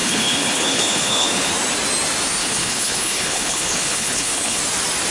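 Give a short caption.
Turbocharged diesel pickup engine at full load on a chassis dyno.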